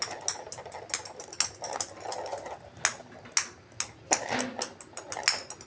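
Small plastic balls bouncing and clattering on a ceramic tile floor: an irregular run of sharp clicks, several a second.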